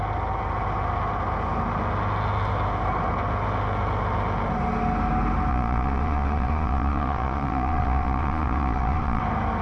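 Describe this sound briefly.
Farm machine's engine running steadily, its pitch shifting slightly a few times.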